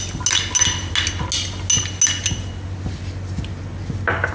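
Metal spoon clinking against a small glass bowl, about eight sharp ringing taps in quick succession, as chopped carrot is scraped and tapped out into a pan of water.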